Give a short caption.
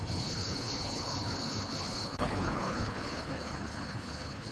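Outdoor road traffic noise, the steady hiss and rumble of passing vehicles.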